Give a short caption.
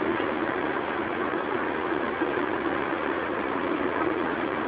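Black-and-white cat purring steadily and loudly, unbroken for the whole stretch.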